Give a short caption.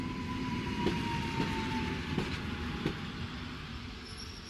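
Polregio EN57ALd electric multiple unit rolling in alongside the platform. The rumble grows as it nears, and the wheels click repeatedly over rail joints. A steady whine falls in pitch as the train slows to a stop.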